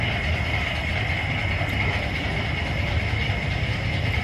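Steady low rumble of outdoor street background noise, with a faint steady high-pitched tone above it and no distinct events.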